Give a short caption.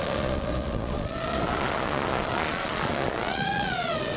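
FPV quadcopter's electric motors and propellers whining, the pitch rising and falling constantly with the throttle.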